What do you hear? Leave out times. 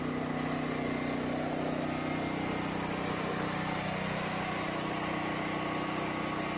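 DuroMax XP13000EH portable generator's gasoline engine running steadily with no load, its fuel selector switch bypassed.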